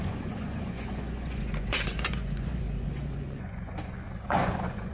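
Motor vehicle engine running with a steady low hum that changes about two-thirds of the way through, under a few sharp knocks: two close together near the middle and a louder one near the end.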